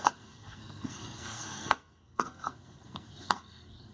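Hand kneading stiff flour dough in a stainless steel bowl: a soft pressing and rustling of the dough with about seven sharp knocks of the hand against the bowl, the loudest near the end.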